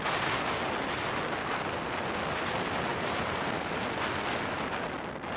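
Steady wind noise rushing over a bicycle camera's microphone.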